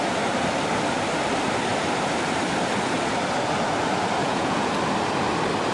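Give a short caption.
Creek water flowing over a riffle, a steady, even rush that does not change.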